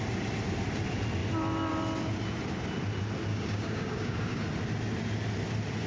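Diesel freight locomotives passing under power with a steady low engine rumble, and a short horn blast about one and a half seconds in, lasting about a second.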